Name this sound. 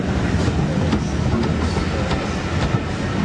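steam locomotive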